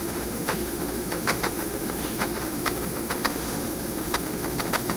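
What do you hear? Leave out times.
Oxy-acetylene torch flame hissing steadily as it welds steel plate with filler rod, with irregular sharp crackles and pops from the sparking weld puddle.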